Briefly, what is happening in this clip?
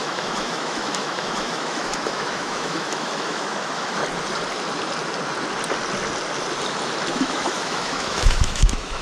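Mountain stream running over stones: a steady rush of flowing water.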